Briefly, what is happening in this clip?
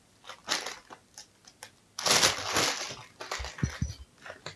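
Close handling noises: rustling bursts and a few soft, low knocks as a whole cucumber is brought in and set down in a small ceramic bowl.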